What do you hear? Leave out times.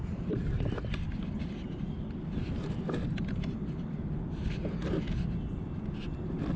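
Handling noise: irregular scraping, scratching and clicking as gear is handled.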